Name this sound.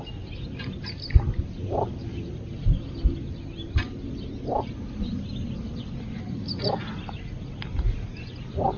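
animal call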